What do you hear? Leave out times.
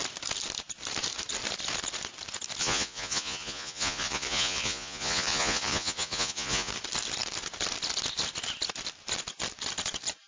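Clicking, rattling and rustling of an Acer Aspire One netbook's plastic casing and screen parts being handled and taken apart by hand during a screen replacement. The sound comes in bursts with brief gaps.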